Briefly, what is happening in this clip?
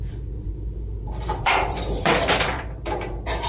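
Support chain jingling and metal clanking at the steel tailgate of a 1950 Chevrolet 3100 as the chain and hardware are handled by hand.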